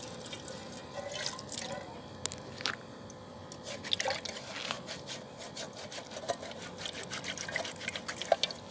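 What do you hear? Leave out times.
Scattered light clicks and taps of a spoon against a metal camping pot while eating from it, over a faint steady hum.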